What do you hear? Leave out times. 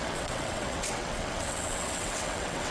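Steady low rumble of diesel passenger trains idling at the station platforms.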